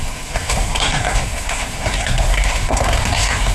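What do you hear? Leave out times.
Computer keyboard typing: quick, irregular runs of keystrokes as a line of code is typed.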